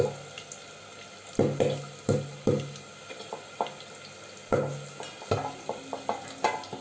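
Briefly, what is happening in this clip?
Soaked black chickpeas (kala chana) bursting as they deep-fry in hot oil under a steel lid: about a dozen sharp pops at irregular intervals over a faint steady sizzle. The popping is the sign that the chickpeas are splitting open and turning crisp.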